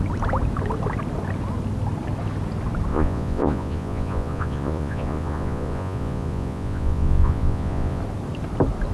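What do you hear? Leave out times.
Kayak paddling: the paddle dipping and pulling through calm water with light splashes and drips, and small clicks and knocks against the boat.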